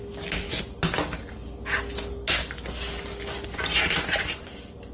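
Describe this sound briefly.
A cooking utensil clinking and scraping against a pot while mashed potatoes are stirred.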